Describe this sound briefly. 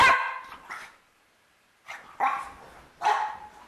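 French bulldog puppy barking.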